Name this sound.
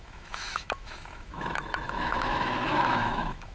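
RC car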